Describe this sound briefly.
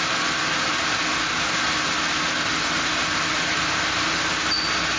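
Steady, loud hum of sawmill machinery, a band saw and hydraulic log carriage, running continuously with a constant low tone as a monkeypod log is carried along.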